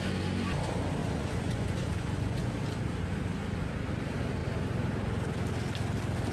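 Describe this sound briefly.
An engine running with a steady low hum.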